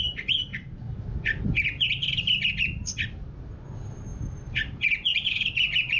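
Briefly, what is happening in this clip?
Orange-headed thrush singing.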